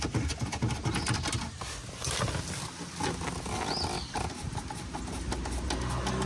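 Hand screwdriver turning a screw out of plastic dash trim, with irregular small clicks and taps of the tool against the plastic. One sharper click comes about one and a half seconds in.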